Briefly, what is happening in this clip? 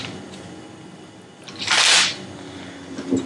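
Plastic lab items being handled as a cell spreader is taken out and an agar plate is uncovered.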